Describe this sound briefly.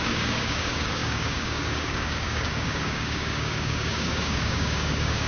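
Steady rushing noise of wind on the microphone mixed with surf breaking on the beach, with a low rumble and no distinct events.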